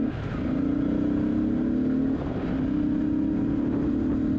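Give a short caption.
Yamaha R15's single-cylinder engine accelerating hard through the gears.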